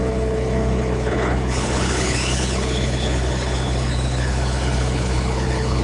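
Hydraulic excavator's diesel engine running steadily under load, heard from inside the operator's cab, with fainter higher tones shifting as the boom, bucket and swing are worked.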